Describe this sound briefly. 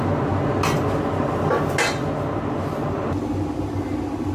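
Kitchenware clattering: a spatula scraping and knocking against a bowl as meat is tipped into a stainless steel pot, with scattered clinks of dishes and pot over a steady background hum.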